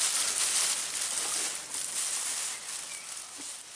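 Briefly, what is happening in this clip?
Cattle pulling at and chewing dried tree hay, leafy branches cut mainly from ash and elm: a steady rustling and crackling of dry leaves and twigs.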